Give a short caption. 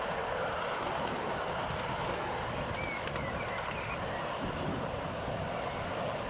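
Miniature ride-on train rolling along its track with a long string of carriages: a steady, even rumble of small wheels on rail, heard from aboard the train.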